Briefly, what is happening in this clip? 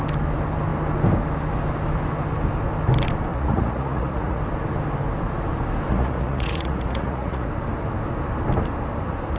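Steady engine and tyre drone of a car cruising at freeway speed, heard from inside the cabin, with a low hum that comes and goes and a few brief clicks.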